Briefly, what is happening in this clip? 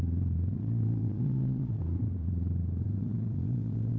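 Honda CB500X parallel-twin engine running at low city speed.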